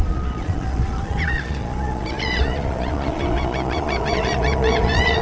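A gull calling in a quick series of short, rising-and-falling laughing notes, a few scattered at first and then coming several a second from about halfway through.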